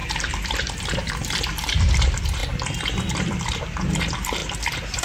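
Beagle eating wet food from a bowl: quick, wet licking and chewing clicks, with a dull low bump about one and a half seconds in.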